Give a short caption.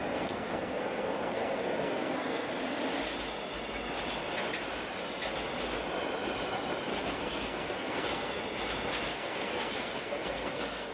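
Container freight train passing close by.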